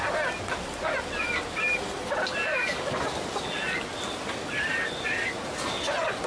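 Pearl-grey Italian chickens making short, scattered clucks and chirps as they settle on their roost for the night, with a few wing flaps near the end.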